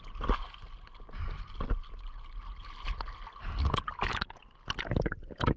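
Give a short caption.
Water gurgling and sloshing.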